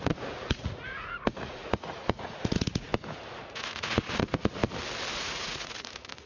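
Fireworks going off: a string of sharp, irregular bangs with bursts of rapid crackling pops, and a stretch of hissing a few seconds in.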